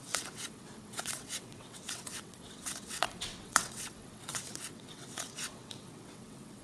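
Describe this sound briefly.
Baseball trading cards being flipped through one by one in the hand.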